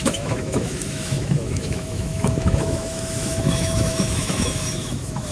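Fishing boat's engine running steadily at idle, a low rumble, with a thin steady whine over it that stops about five seconds in.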